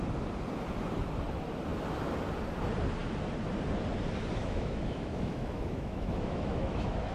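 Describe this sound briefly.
Ocean surf washing on the beach in a steady rush, with wind buffeting the microphone.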